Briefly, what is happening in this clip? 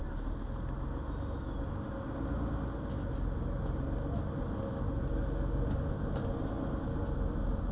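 Mercedes-Benz Citaro Facelift city bus engine running while the bus stands still, heard from behind the bus as a steady low rumble.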